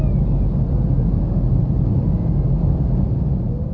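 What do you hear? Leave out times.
Steady rumble of jet engines and rushing air heard inside an airliner's cabin.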